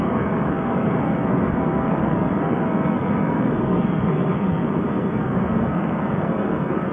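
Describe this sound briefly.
Steady drone of a Fresh Breeze Monster two-stroke paramotor engine and propeller running at cruise power in flight. It is muffled and thin, as picked up by a helmet headset microphone.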